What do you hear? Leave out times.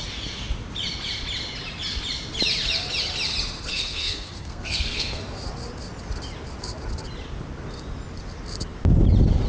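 Insects and birds chirping, in high bursts that come and go, with a faint low rumble underneath.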